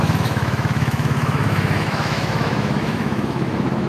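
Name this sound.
motorcycle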